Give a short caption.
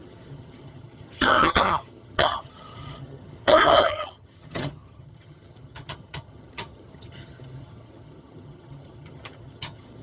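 Steady rumble of a moving passenger train heard inside the car.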